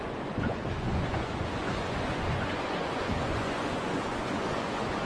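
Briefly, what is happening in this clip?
Whitewater rapids rushing and splashing around a canoe, a steady full roar of moving water, with wind buffeting the microphone.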